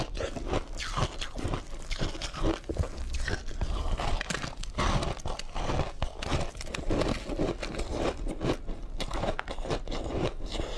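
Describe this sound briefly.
Mouthful after mouthful of crunchy ice, topped with matcha powder and milk cream, being bitten and chewed close to a clip-on microphone: a dense, continuous run of sharp crunches.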